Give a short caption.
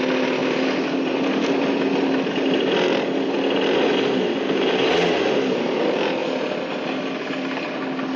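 Honda Gyro scooter's small single-cylinder engine running steadily.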